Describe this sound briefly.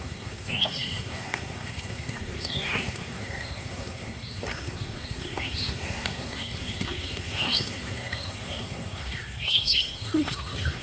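Small birds chirping.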